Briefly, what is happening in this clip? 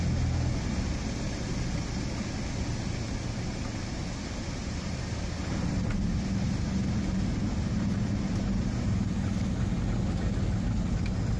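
Cessna 172's piston engine and propeller heard from inside the cabin during a landing.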